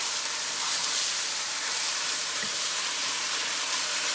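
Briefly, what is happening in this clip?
Sizzling in a nonstick pot as washed basmati rice is tipped onto hot oiled vegetables and tomato paste and stirred in with a wooden spoon.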